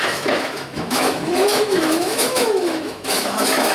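Aerosol whipped-cream can spraying cream onto pancakes, in repeated sputtering hisses.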